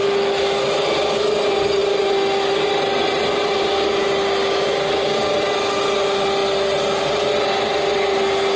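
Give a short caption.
An automotive winch motor drives a roll-off observatory roof open, the roof riding on V-groove casters. It makes a loud, noisy, steady mechanical whine that holds one pitch throughout.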